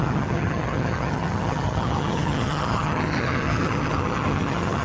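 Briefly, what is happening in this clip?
Motor traffic on the road alongside.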